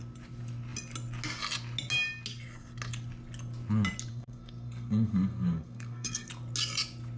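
Metal forks scraping and clicking against plates as food is picked up, in many short, irregular strokes.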